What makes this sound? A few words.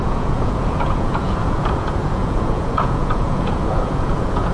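hand tools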